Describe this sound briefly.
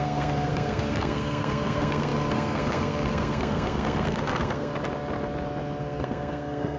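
Vikhr-20 twin-cylinder two-stroke outboard motor running steadily at full throttle, with water rushing along the hull and wind on the microphone.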